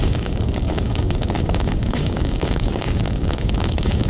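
Wood and ember fire under a flatbread griddle crackling, with irregular sharp pops over a low rustle of burning; one pop about two seconds in is the loudest.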